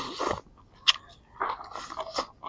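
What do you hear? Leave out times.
Close-up mouth sounds of eating hotpot.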